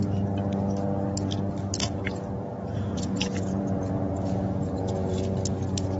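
A small dog chewing, with scattered short crunchy clicks, over a steady low hum.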